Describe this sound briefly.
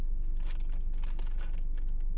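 Snack packaging crinkling and rustling in short bursts as the crate is searched, over a steady low hum inside the car.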